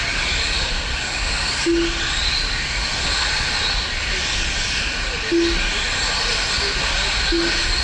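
Several electric off-road RC buggies racing on a dirt track: a steady hiss of high-pitched motor whine and tyre noise. Three short beeps a couple of seconds apart, of the kind a lap-counting system gives as a car crosses the line.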